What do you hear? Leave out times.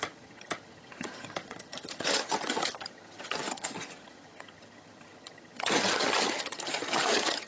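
Clear plastic sleeves and paper sticker sheets crinkling and rustling as hands sort through them, in irregular bursts with short pauses.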